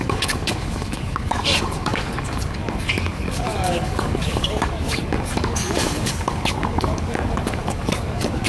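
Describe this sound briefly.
Tennis balls struck with rackets and bouncing on a hard court during a rally: sharp pops at uneven intervals over a steady low hum.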